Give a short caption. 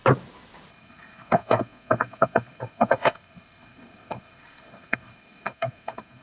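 Laptop keyboard being typed on.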